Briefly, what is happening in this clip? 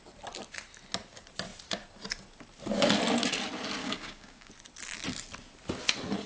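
Handling noise of plastic Lego bricks and a paper sticker sheet: scattered light clicks and taps of pieces on the table.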